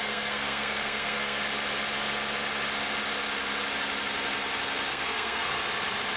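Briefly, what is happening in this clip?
2010 Toyota Camry's 3.5-litre V6 (2GR-FE) engine cold-started.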